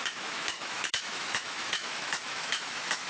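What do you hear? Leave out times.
Hammer and sledge blows striking a red-hot leaf-spring steel axe blank on a steel anvil.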